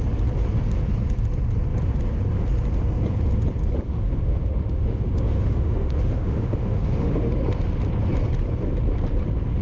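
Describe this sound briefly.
Wind buffeting a GoPro's microphone on a road bike descending at speed, a loud steady rumble with the hiss of the tyres on the asphalt beneath it.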